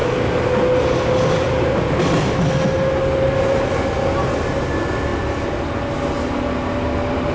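Tobu 9000-series commuter train heard from inside its motor car, pulling away under armature-chopper control. A whine rises slowly in pitch over the steady running noise of wheels on rail.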